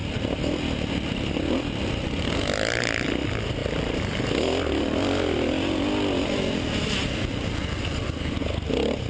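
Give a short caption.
Classic motocross bike's single-cylinder engine heard from on board, revving up and down as it is ridden hard round a dirt track.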